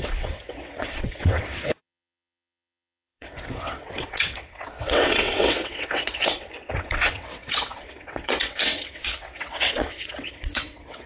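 Close-miked eating sounds: chewing, wet lip smacks and mouth clicks as rice, curry and fish are eaten by hand. The sound cuts out completely for about a second and a half near 1.5 s in, then the clicks come thick and fast towards the end.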